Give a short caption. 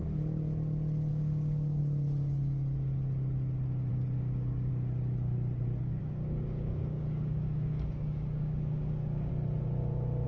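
A motor vehicle's engine running steadily while driving, its pitch drifting slowly up and down with speed over a constant rumble.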